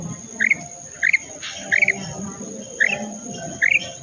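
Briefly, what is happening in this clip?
Female common quail calling.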